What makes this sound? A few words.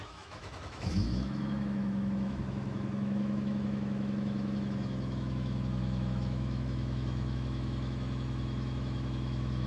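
car engine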